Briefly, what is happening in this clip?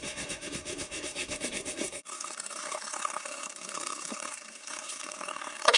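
Horsehair shoe brush buffing wax on a leather shoe: fast back-and-forth brush strokes in spells with short pauses, bringing the polish up to a shine.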